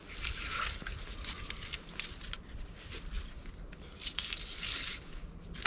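A lineman's belt and saddle harness being hooked up and adjusted around a tree trunk: rustling of strap and clothing with scattered sharp clicks of buckles and clips.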